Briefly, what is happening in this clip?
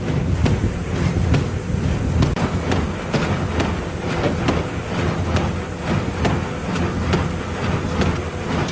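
Corrugated cardboard box-making machine running with a steady low rumble and a fast, uneven clatter as the flat corrugated sheets are fed through its rollers.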